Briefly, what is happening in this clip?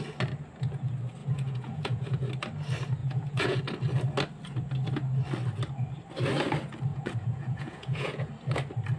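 Scattered knocks and clicks as a portable Bluetooth speaker's plastic case and circuit board are handled and set down. Under them runs a steady low drone with a pulsing texture, from an unseen source.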